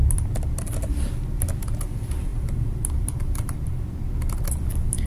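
Computer keyboard and mouse clicks, a few at a time at irregular intervals, over a faint low hum.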